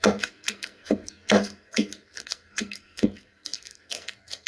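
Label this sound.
frying oil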